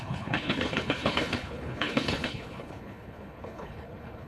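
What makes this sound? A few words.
passing train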